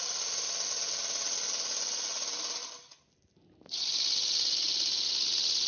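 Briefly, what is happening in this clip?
Handheld portable bag-closing sewing machine running at speed, its motor and stitching mechanism buzzing steadily as it sews a woven polypropylene sack shut.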